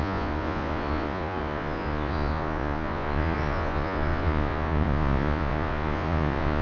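Airbus A350-1000 airliner on short final, its Rolls-Royce Trent XWB jet engines at approach power giving a steady, deep jet rumble as it flies low past just before touchdown.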